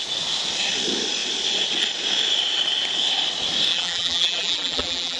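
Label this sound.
snow sliding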